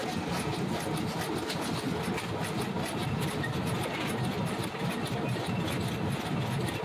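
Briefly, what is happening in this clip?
Motor-driven pan-forming machine running steadily as sheet-iron pan blanks are shaped on it: a continuous loud mechanical hum with light metallic ticking over it.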